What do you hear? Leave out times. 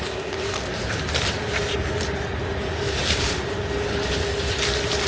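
Pruning shears snipping through mandarin branches, a few sharp cuts with leaves rustling, over a faint steady hum.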